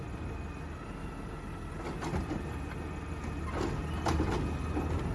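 Mack automated side-loader garbage truck running its natural-gas engine as the hydraulic arm dumps a cart over the hopper, with a steady whine and several sharp bangs, the loudest near the end, as the cart is shaken out.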